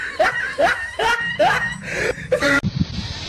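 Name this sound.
laughter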